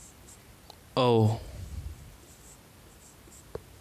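Marker pen squeaking and scratching faintly on a whiteboard as letters are written, with one short spoken word about a second in and a small click near the end.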